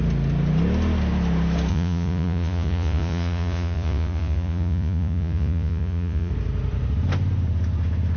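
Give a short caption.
Off-road vehicle's engine running on a trail ride, its pitch rising and falling with the throttle, with a few sharp knocks along the way.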